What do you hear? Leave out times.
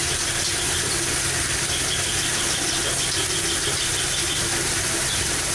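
Small caged songbirds chirping and calling.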